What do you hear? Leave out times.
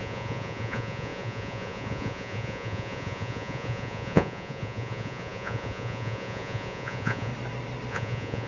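Steady mechanical hum, with a few light clicks of hand tools on metal engine parts as a small engine is taken apart.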